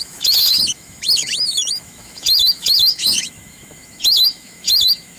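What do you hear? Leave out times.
Whistling ducks calling: loud, shrill, high whistled calls in short clusters, one after another with brief gaps, over a faint steady high tone.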